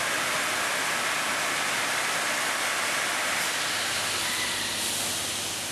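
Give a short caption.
High-pressure water jets of a touchless drive-thru truck wash spraying onto a tanker truck, a loud steady hiss of water with a low hum beneath.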